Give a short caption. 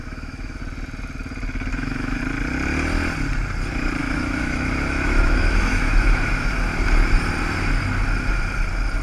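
Dirt bike engine running while ridden.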